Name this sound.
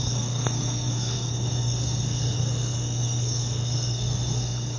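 insects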